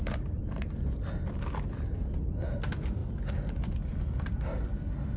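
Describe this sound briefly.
Paper being handled and rustling, in scattered soft crackles, over a steady low rumble.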